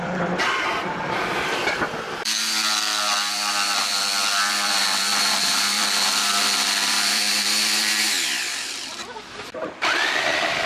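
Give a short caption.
Makita 4328 jigsaw running and cutting through a wooden board in two long passes, each with a steady whine. Later, a quick run of sharp knocks as a chisel chops out a notch in the wood.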